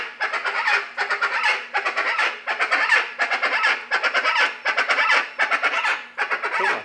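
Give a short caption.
Guacharacas (chachalacas) calling in a loud, raucous chorus.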